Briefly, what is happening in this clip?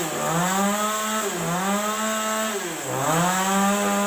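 Two-stroke chainsaw cutting a tree branch.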